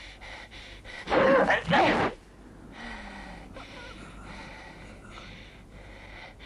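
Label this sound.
horse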